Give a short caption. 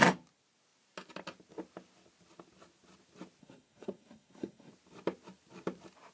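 Handling clicks and light knocks of a round LED ceiling panel's metal back and a screwdriver against it.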